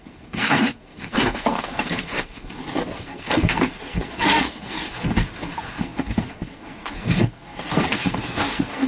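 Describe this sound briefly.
A cardboard shipping case being cut open and unpacked: irregular tearing, scraping and rustling of cardboard and tape, with a few knocks as boxes are pulled out.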